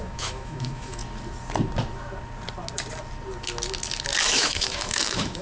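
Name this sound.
foil wrapper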